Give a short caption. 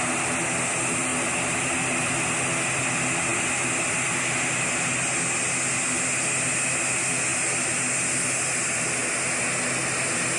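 The twin turboprop engines of an ATR airliner running at taxi power.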